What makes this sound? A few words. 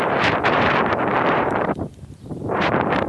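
wind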